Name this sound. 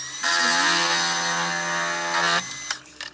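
milling machine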